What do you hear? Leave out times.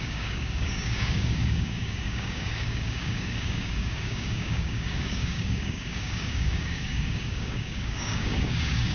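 Inter-island ferry under way at sea: a steady low engine rumble with spray rushing off the hull and wind buffeting the microphone, broken by irregular short splashes.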